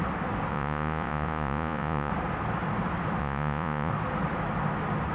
DIA:, Beacon, NY, Verenigde Staten - Richard Serra installation
Sound of the airconditioning recorded from inside a Richard Serra installation. Zoom H4n Pro